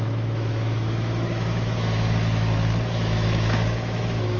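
Case CX17C mini-excavator's diesel engine running steadily under hydraulic load as the bucket lifts and swings a load of dirt, the engine note swelling and easing with the work. Near the end there is a brief rush of soil falling from the bucket.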